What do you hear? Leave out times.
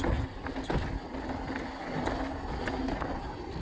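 Mountain bike rolling fast down a dirt and gravel track: tyres crunching over loose stones and the bike rattling with many small clicks, over a steady rumble of wind buffeting the microphone.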